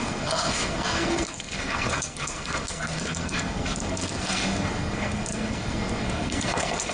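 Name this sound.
dog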